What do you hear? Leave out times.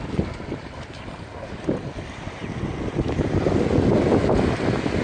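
Wind buffeting the microphone over small waves washing onto a sandy beach.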